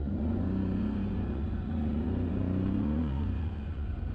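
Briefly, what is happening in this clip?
Can-Am sport quad's engine under way, revving up and falling back again and again as the throttle is opened and let off.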